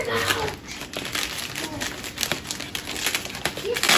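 Plastic bubble wrap around a potted plant crinkling and rustling as it is handled, with irregular small crackles.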